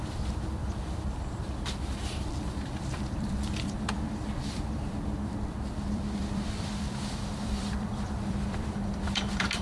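Steady low engine rumble with a constant hum, like an idling vehicle. A few sharp clicks and rustles of the awning fabric and frame being handled sound about one and a half and three and a half seconds in, and again near the end.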